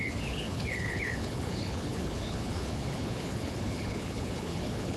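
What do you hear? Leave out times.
Steady rush of running water.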